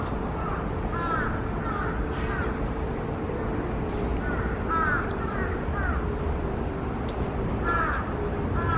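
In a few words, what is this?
bird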